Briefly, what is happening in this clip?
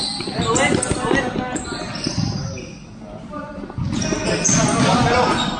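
Futsal ball being kicked and bouncing on a sport-tile court, the impacts coming irregularly, with players' voices calling out over the play in a large echoing hall.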